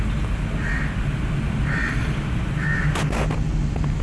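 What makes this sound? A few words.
bird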